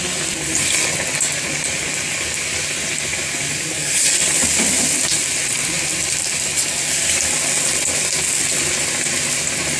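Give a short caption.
Gram-flour-battered potato slices (aloo bajji) deep-frying in hot oil in a steel kadai: a steady sizzle with scattered sharp pops and crackles.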